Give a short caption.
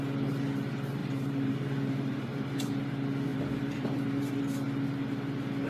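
Steady machine hum with several fixed low tones, unchanging throughout.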